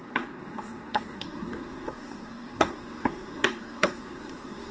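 Wooden spoon knocking and scraping against a stainless steel pan while stirring diced vegetables in butter: about ten sharp, irregular clicks, the loudest a little under three seconds in and again near four seconds. A faint steady hum runs underneath.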